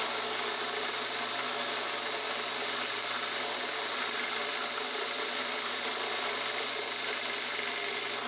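Electric power tool running steadily at one speed, with an even abrasive hiss as the metal bar end is spun and sanded smooth to refinish it.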